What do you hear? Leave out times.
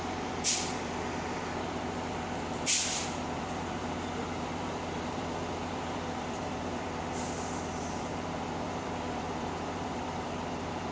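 A Brookville BL36PH diesel passenger locomotive idling at the platform: a steady, loud engine rumble and hum, broken by a few short hisses of air.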